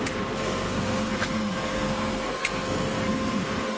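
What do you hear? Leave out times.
Fishing boat's engine running with a steady drone and a constant hum.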